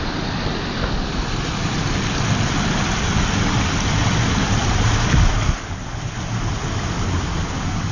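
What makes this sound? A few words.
stream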